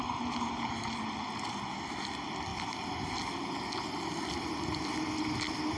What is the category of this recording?
Sound effects > Vehicles